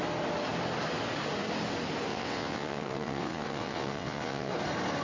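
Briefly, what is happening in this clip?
Road traffic moving slowly at close range: the engines and tyres of a minibus, a pickup and cars make a steady drone.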